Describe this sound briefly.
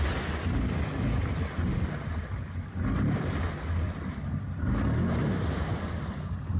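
Can-Am Outlander XMR ATV engine revving up and down as it churns through deep mud and water, with the splash and spray of the tyres in the mud hole.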